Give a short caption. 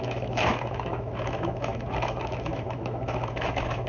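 Thin plastic carrier bag rustling and crinkling as it is handled, in irregular crackles.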